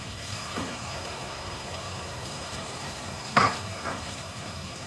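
Onions and tomatoes frying in oil in a deep pan, a steady sizzle, as ground red chilli paste is poured in. A sharp knock comes about three and a half seconds in, with a fainter one just after.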